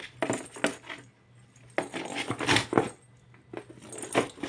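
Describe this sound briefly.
A small perforated plastic cat ball batted around a cardboard box by a kitten: irregular clatters and rattles as it knocks against the cardboard, with stretches of paws scrabbling on the cardboard floor.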